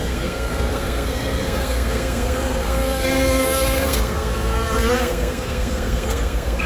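Honeybees buzzing on a brood comb frame lifted out of the hive: a steady hum with several overlapping pitches.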